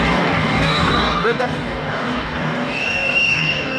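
Indoor volleyball rally in play: crowd noise in the hall with faint voices. A steady high whistle starts about three seconds in and is held for over a second.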